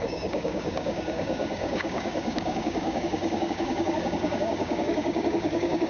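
Engine-like running sound with a fast, even pulse, growing a little louder. A few short high beeps right at the start.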